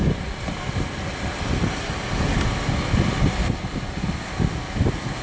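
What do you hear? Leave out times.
Wind buffeting an outdoor microphone: a low, uneven rumble that rises and falls in gusts.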